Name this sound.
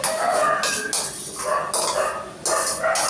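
animal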